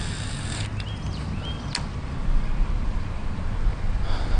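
Baitcasting reel's spool spinning as line pays out on a cast, a hiss that stops about a second in. A single sharp click follows about two seconds in.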